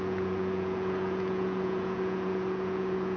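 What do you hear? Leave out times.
Steady mechanical hum holding one constant pitch throughout.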